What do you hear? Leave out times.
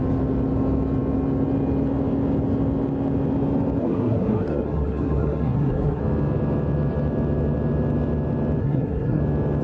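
Cabin noise of a jet airliner in cruise flight.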